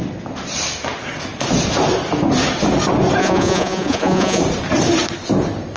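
Boxing sparring at close range: padded gloves thudding on bodies and heads in irregular flurries, with feet shuffling on the ring canvas.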